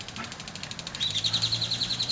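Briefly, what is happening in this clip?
Impact lawn sprinkler running on a garden hose, its arm ticking rapidly as it sprays.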